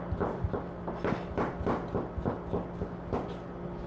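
Chef's knife dicing tomatoes on a plastic cutting board: a run of uneven knocks, about three a second.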